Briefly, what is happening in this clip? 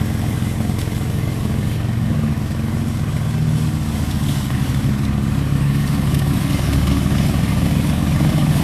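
Ride-on lawn mower's single-cylinder Briggs & Stratton 6.5 hp four-stroke petrol engine running steadily with the blade engaged, cutting through tall grass.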